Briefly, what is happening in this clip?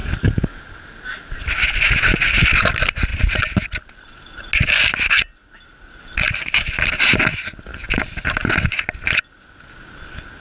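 Scraping and rubbing right on a GoPro's housing in three bursts, with sharp clicks and knocks among them, as the camera is jostled among dogs.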